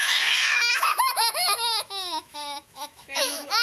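Little girl laughing: a breathy shriek at the start, then runs of short high-pitched laughs.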